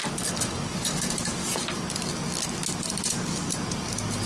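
Light, irregular metallic clicks and jingles of a thin oil ring expander being worked by hand into the oil ring groove of an engine piston.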